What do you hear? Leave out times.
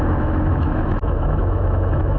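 Slingshot race car's engine running, heard from inside the cockpit, its pitch drifting up and down as the throttle changes.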